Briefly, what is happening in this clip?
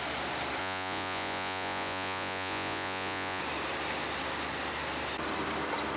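Hydraulic trash skimmer boat's engine and machinery running steadily.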